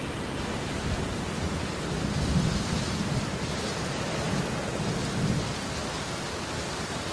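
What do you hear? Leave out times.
Steady rain with low rolls of thunder now and then.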